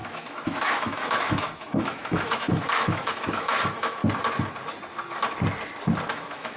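Baby bouncer (doorway jumper) in use: a run of soft thumps and creaks, about two a second and not quite even, as the baby pushes off the floor and springs back on its straps.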